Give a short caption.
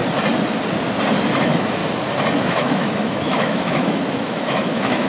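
Freight train cars, mostly autoracks, rolling past at close range: a steady rumble of steel wheels on rail, with a constant run of clicks and clacks over the rail joints.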